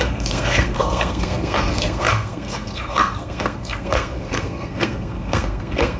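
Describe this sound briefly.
Soft, snowy white ice being bitten and chewed close to the mouth.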